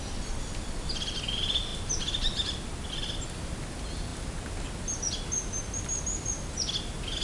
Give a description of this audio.
Soundclip capturing bordsongs, birds flying over on the edge of forest. Moisture retained by trees condensates and drips down on fallen leaves. Cold, little bit windy morning at Veporské vrchy mountain range in central Slovakia.